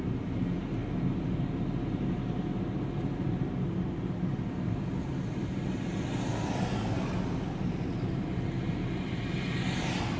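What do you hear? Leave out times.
Steady engine and road rumble heard inside a small car's cabin as it drives along a city street. A few brief louder sounds come through at intervals.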